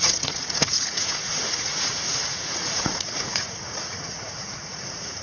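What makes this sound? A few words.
grass rustling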